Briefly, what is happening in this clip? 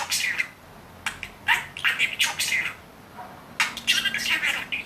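Pet budgerigar chattering: rapid warbles, squeaks and squawks in bursts, broken by short pauses.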